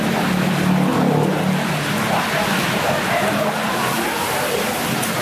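Steady hiss of heavy rain, with faint voices underneath.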